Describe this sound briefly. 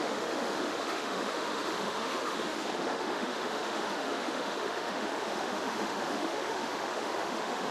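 Shallow mountain stream running over cobbles and rocks in a riffle: a steady rushing of water.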